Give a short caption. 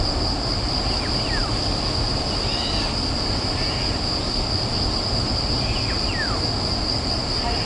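Steady high-pitched insect chorus, with scattered short chirps above it and a low rumble underneath.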